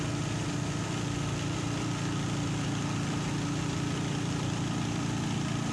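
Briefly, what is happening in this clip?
Heavy engine idling with a deep, even hum that holds steady throughout, while fresh water is pumped from a tanker truck into a ship.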